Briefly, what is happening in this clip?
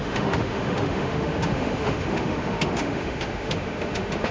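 Miniature ride-on railroad train running along its track.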